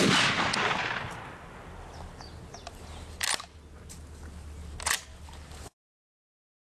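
A single shot from a Kral Arms 12-gauge pump-action shotgun, its report echoing away over about a second and a half. Then two sharp clacks about a second and a half apart as the pump action is worked, before the sound cuts off to dead silence.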